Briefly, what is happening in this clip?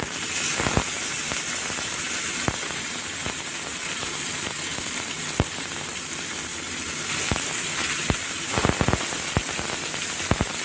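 Sliced chicken and chopped garlic sizzling steadily in hot oil in a pan, while a wooden spatula stirs them.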